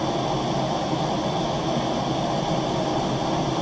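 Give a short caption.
Two Bernzomatic TS4000 hand torches firing into a small kiln, a steady rushing hiss of burning gas.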